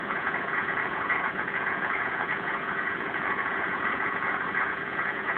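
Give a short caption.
A steady mechanical hum with a constant hiss, unchanging throughout.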